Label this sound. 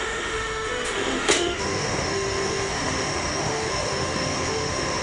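background noise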